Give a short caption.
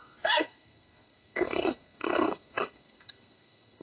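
Schnauzer puppy giving short, high-pitched yips and whines.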